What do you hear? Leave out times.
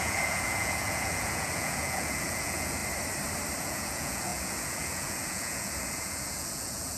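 A Hokuriku Shinkansen bullet train passing at speed on its viaduct in the distance.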